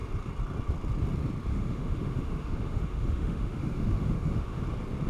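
Wind rumbling and buffeting the microphone over the running engine of a Harley-Davidson Pan America Special motorcycle cruising steadily at about 50 mph, a good bit of wind noise.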